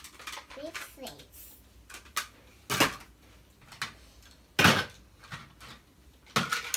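Plastic toy plates and play-kitchen dishes clattering as they are handled and set down: a few sharp knocks with smaller clicks between, the loudest about four and a half seconds in.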